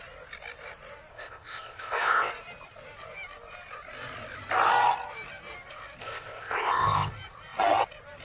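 Flamingos honking: three goose-like calls about two seconds apart, each lasting about half a second. A brief sharp sound follows near the end.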